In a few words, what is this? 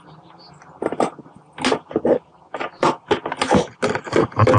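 handling clatter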